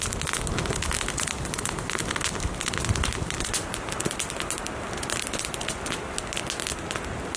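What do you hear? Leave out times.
Campfire of dry sticks burning briskly, crackling with many sharp, irregular snaps and pops over a soft hiss of flame.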